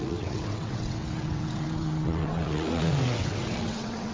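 Propeller aerobatic plane flying past: a steady engine drone over a rushing noise, its pitch falling as it passes, once at the very start and again about three seconds in.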